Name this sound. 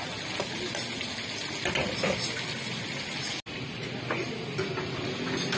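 stirring karahi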